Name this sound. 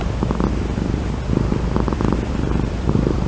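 cat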